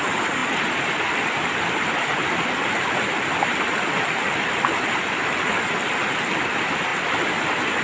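Mountain stream rushing and splashing over rocks in a steady rush of water, with two faint brief ticks near the middle.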